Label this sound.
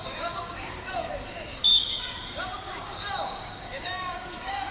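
whistle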